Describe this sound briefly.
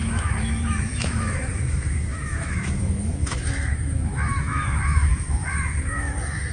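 Crows cawing over and over in bouts of short calls, with a steady high-pitched whine behind them.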